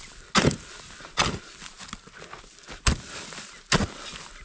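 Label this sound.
hoe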